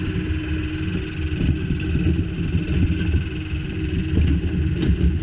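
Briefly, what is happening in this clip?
Kubota U25-3 mini excavator's diesel engine running steadily under hydraulic load as its bucket grades loose stone, heard close up from on the machine.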